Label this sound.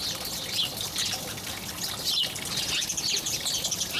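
sparrow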